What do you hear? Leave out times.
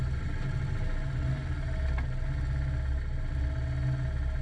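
Police motorcycle engines running steadily at a slow procession pace, picked up by a camera mounted on one of the bikes, with the other escort motorcycles riding close alongside and ahead.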